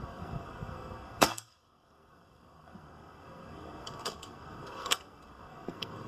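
A single sharp shot from a Weihrauch HW97 spring-piston air rifle fitted with a moderator, about a second in. A few light clicks follow later.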